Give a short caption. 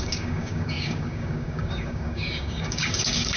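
Water splashed by hand from a steel mug over a cow's udder and teats, splattering and dripping into a plastic bucket below, as the udder is washed before hand milking. The splashing runs on.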